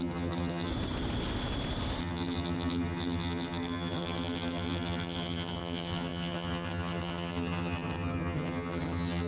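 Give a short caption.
Speedboat engine running at high speed over heavy wind and water rush. Its pitch sags slowly.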